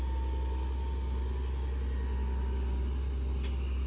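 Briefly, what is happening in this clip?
Sunward SWE210 hydraulic excavator working under load, digging and slewing to load a dump truck: the diesel engine runs with a deep steady hum while the hydraulic pump howls, its whine shifting up and down in pitch.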